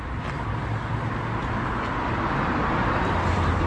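Road traffic noise, a steady rush with a low engine hum, growing louder near the end as a vehicle passes.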